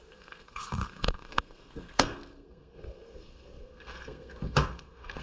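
Steel door of a homemade smoker being shut and fastened with a toggle-clamp latch: a run of metal knocks and clicks, the sharpest about one and a half seconds in and another near the end.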